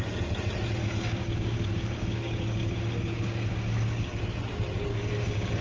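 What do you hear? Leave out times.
1961 Rover 100's straight-six engine idling steadily; it has a slight exhaust blow at the manifold.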